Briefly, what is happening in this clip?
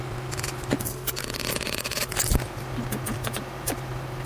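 Small handling noises of toiletry containers: scattered clicks, taps and rustles.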